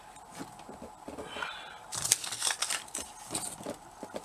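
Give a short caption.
Handling noise from a miniature kitchen roombox being gripped and shifted about on a cutting mat: irregular light knocks, clicks and scrapes.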